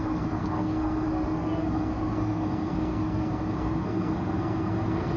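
Steady cabin noise of a Boeing 747-400 rolling out after landing and turning off the runway: its engines running at idle with a steady low hum, over a rumble from the wheels on the concrete.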